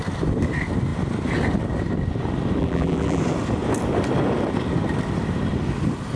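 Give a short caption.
Inline skate wheels rolling over rough street asphalt in a steady rumble, with wind on the microphone.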